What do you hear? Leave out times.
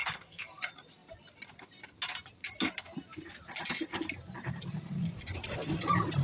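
Irregular light metallic clicks and taps as the wire grid sections of a parabolic grid antenna are handled and fitted to its metal mounting bracket.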